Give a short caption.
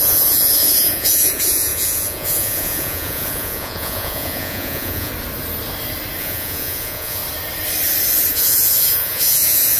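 Double-stack intermodal freight train rolling past: a steady low rumble of steel wheels on rail, with high-pitched wheel squeal coming and going in several spells and rhythmic clicking of wheels over the rail joints.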